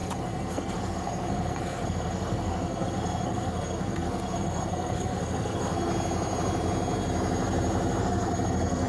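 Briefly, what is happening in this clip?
Whirlpool FL 5065 front-loading washing machine in its spin cycle, drum spinning with snow inside: a steady motor and drum hum with several held tones.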